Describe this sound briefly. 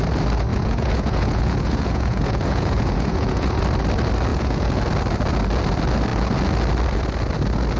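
Wind buffeting an exterior camera's microphone on a Class 10 off-road race car running fast over a desert dirt trail, a steady rush of noise with the car's engine and the dirt under the tyres blended faintly beneath it.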